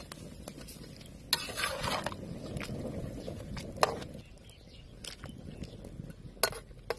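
Kitchen utensil stirring and clinking against cookware: a few sharp clinks, with a longer stretch of scraping about one and a half seconds in.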